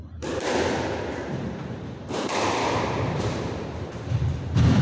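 Squash ball cracked by rackets and smacking the court walls during a rally, three loud strikes about two seconds apart with smaller hits between them, each echoing around the enclosed court.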